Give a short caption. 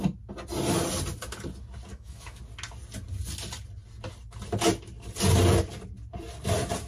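Someone rummaging through a cardboard box: packaging rustling and scraping, with irregular knocks and bumps.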